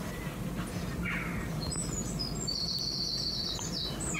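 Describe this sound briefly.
Small birds chirping and trilling from the soundtrack of a television bird video, heard faintly over a steady low hum.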